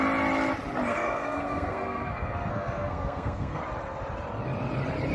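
Two stock muscle cars, a Studebaker among them, accelerating hard off the drag-strip line, engines revving up in pitch. The pitch breaks at a gear shift about a second in and again near four seconds, and the sound fades as the cars pull away down the track.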